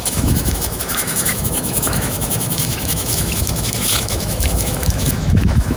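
Footsteps and scuffing on dry dirt ground, quiet, with a few heavier thuds near the end.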